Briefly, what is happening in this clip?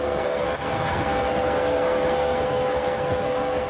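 Tohatsu 25 hp outboard motor running steadily at cruising speed with the hull moving through water, a steady even hum over rushing wind and water noise.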